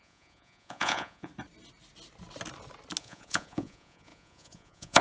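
Kitchen knife cutting through pumpkin and knocking on a wooden cutting board: a scatter of sharp chops starting about half a second in, the loudest near the end.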